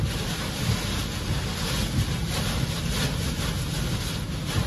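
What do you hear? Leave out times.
Derecho winds and driving rain battering a car, heard from inside the cabin.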